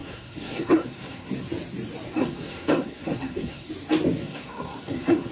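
Handheld whiteboard eraser wiping across a whiteboard in short, irregular rubbing strokes, faint, with a few sharper knocks of the eraser against the board.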